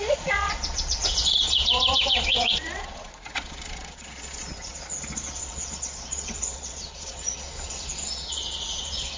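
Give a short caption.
Woodland ambience with birds chirping.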